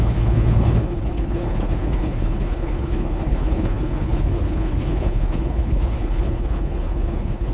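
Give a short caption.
Semi truck's engine and road noise heard inside the cab at highway speed.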